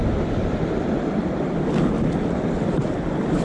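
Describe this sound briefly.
Steady rushing noise of wind over the microphone and moving river water, with no distinct events standing out.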